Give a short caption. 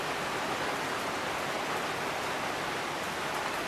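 Rain falling steadily on a wet paved yard and garden foliage, an even hiss.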